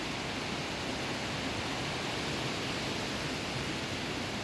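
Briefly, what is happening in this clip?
Steady rain mixed with rough surf breaking on the shore: an even, unbroken hiss.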